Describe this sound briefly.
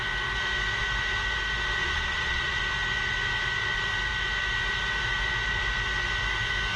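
English Electric Lightning's Rolls-Royce Avon turbojet (engine number 2) running steadily on a ground run: a continuous rush of jet noise with a high, two-toned whine that does not change in pitch or loudness.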